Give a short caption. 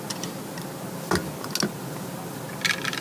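Hard plastic clicks, ticks and rattles of a suction-cup windshield mount being handled and its parts snapped together.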